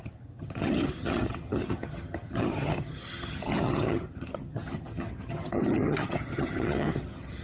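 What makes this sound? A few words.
zipper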